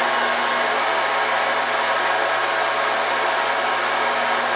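Emco Super 11 CD metal lathe running at a steady speed, its spindle and drive giving an even whir with several held tones.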